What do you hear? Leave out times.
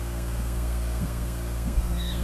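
Steady low electrical hum with a few faint soft bumps scattered through it.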